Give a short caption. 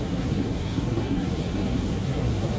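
Water pouring over a low weir's spillway and rushing downstream: a steady, unbroken rushing noise.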